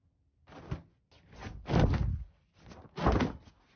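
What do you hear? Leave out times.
Damp laundry being shaken out and hung on a pull-out metal drying rack: a quick irregular series of sharp flaps and thumps, about a dozen, with quiet gaps between.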